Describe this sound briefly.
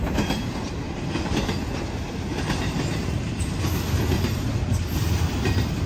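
Florida East Coast Railway freight train's cars rolling past close by, a steady rumble with the steel wheels clacking over the rail joints again and again.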